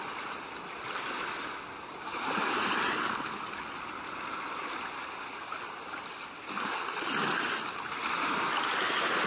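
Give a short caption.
Small sea waves breaking and washing on the shore.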